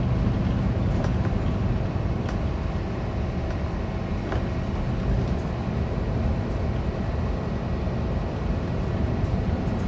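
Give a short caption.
Scania K410 coach's 13-litre six-cylinder diesel engine running steadily under way, heard inside the passenger cabin with road noise.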